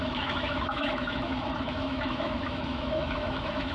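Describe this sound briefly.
Rushing, bubbling water picked up by a camera at and under the water as a swimmer moves, with a steady hum underneath.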